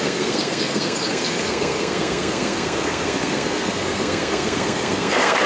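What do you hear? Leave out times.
Stream water running and babbling.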